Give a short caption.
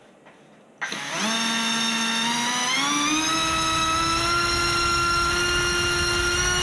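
Brushless drone motor (LDpower 2305 2600kv) on a thrust stand spinning a Racecraft 5040 four-blade propeller on 5S.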